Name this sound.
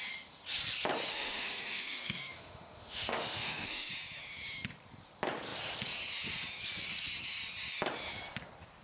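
firework barrage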